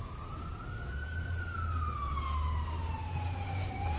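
An emergency-vehicle siren in a slow wail: the pitch climbs for about a second, falls slowly for nearly three seconds, then starts to climb again near the end. A steady low rumble runs underneath.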